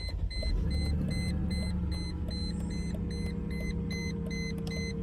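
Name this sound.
car engine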